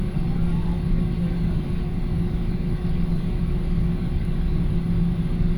Banqiao District, New Taipei City - In the train compartment
In the train compartment
Banqiao District, New Taipei City, Taiwan, 19 October 2016, 12:18